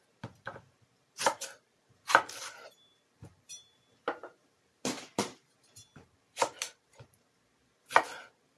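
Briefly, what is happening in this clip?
Chef's knife cutting peeled bananas into thick chunks on a wooden cutting board, each cut ending in a knock of the blade on the wood, in an irregular string of knocks.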